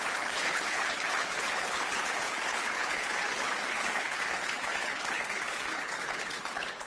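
Theatre audience applauding, a dense steady clapping that dies away near the end.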